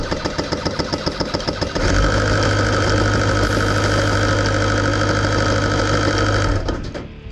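Airsoft guns firing full auto. First comes a rapid, even run of shots. About two seconds in, the electric Classic Army M133 micro gun takes over with a steady motor whir for about five seconds as it spins its barrels and sprays BBs, then cuts off suddenly, with one short burst near the end.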